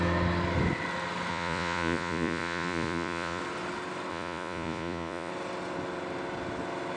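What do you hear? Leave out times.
Kubota DC-105X rice combine harvester running under load while harvesting: its diesel engine and threshing machinery make a steady, many-toned mechanical drone.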